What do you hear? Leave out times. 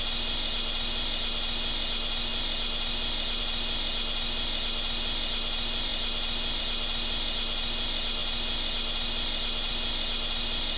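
TIG welding arc at about 60 amps on thin-wall 304 stainless steel tube, a steady, even hiss with a faint underlying hum.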